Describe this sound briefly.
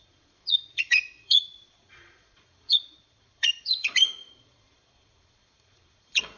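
Male red-rumped parrot chirping.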